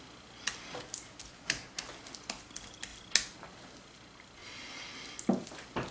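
Scattered light clicks and taps from a spatula spreading soft herb butter over a raw rib roast and knocking against the serving platter, the loudest tap about halfway through.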